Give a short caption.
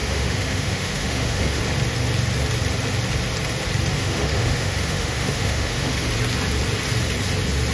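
Udon noodles, onion and tuna sizzling in a non-stick frying pan, over a steady low hum.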